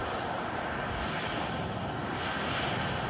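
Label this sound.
jet engine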